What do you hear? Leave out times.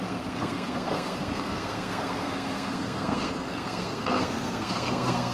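Motorboat engines running over wind and waves, with scattered sharp knocks.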